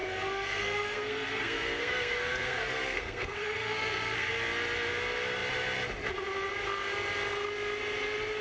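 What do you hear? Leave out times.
Ford Mustang Touring Car Masters race car's V8 engine at racing speed, heard from inside the cockpit. It revs up and drops back again and again through the gears and corners.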